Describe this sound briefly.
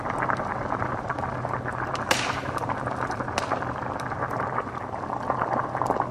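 Stew bubbling steadily in a pot over an open fire, a thick continuous burble.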